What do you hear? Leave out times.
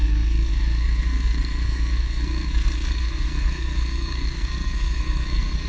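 Honda CRF110 pit bike's small air-cooled single-cylinder four-stroke engine running as it is ridden along a road.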